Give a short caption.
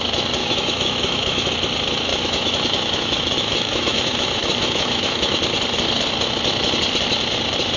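Enduro motorcycle engine idling steadily.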